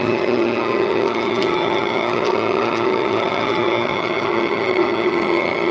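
Bosch Universal Plus stand mixer running steadily, its dough hook kneading a large batch of stiff sugar cookie dough. Light clicks and knocks from the dough join in from about a second in.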